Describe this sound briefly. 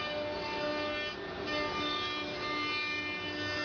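CNC router cutting MDF: a steady, loud machine whine made of several tones over a rushing noise.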